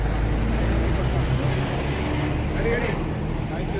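A vehicle's engine idling with a low, steady hum, under the voices of people standing close by, with a brief spoken burst about three seconds in.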